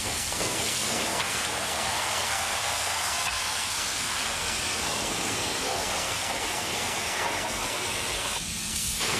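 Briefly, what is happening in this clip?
Pressure washer jet spraying water onto bare aluminium engine cases.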